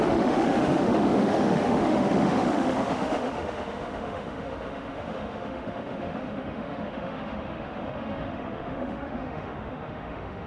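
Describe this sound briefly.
Long Island Rail Road M7 electric multiple-unit train approaching and running through a station at speed without stopping.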